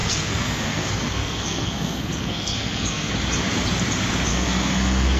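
Outdoor ambience with a steady hiss and scattered short, high chirps. A low engine hum swells about three and a half seconds in and fades near the end.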